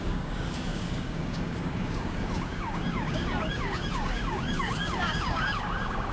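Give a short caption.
Emergency vehicle siren in a fast yelp.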